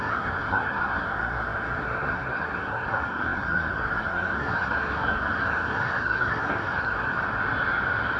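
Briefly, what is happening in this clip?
Steady traffic noise at a busy city intersection: cars, vans and taxis driving through with a constant street hum.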